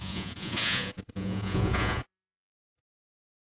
Doing stuff in the kitchen.